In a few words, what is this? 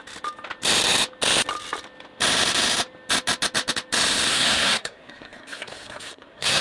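MIG welder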